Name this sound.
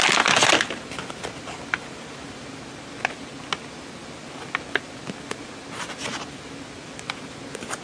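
snack wrapper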